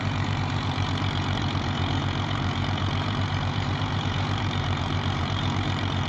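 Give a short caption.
Massey Ferguson 240 tractor's three-cylinder diesel running steadily under load, driving a wheat thresher through its PTO, with the thresher running along.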